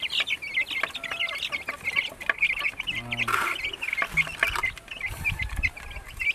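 A pen of game fowl chicks peeping rapidly and without a break in a dense high chorus, with a few lower clucks among them.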